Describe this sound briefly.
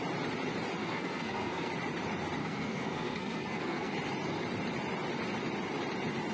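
Wheels of a container freight train's flat wagons running on the rails as the train passes, loud and steady.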